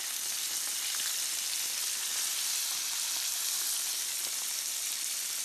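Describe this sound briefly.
Green peppers, eggplant slices and tomato rounds frying in hot oil in a pan: a steady sizzling hiss with scattered small pops.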